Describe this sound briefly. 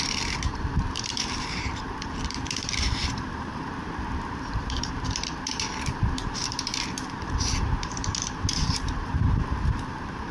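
Snap-off utility-knife blade scraping along slate pencils in short, irregular strokes, flaking off chalky crumbs, over a steady faint background hum.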